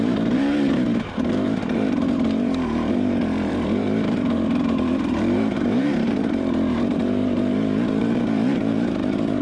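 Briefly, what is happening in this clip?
Dirt bike engine running at low revs, its pitch wavering up and down as the throttle is worked over slow, technical trail.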